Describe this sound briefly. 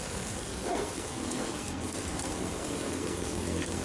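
Steady rain hissing on a wet asphalt road, with scattered drops.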